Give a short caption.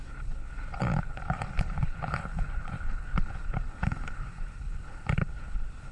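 Skis sliding and scraping through soft, cut-up snow, with a low rumble and many sharp knocks and thumps as they ride over bumps.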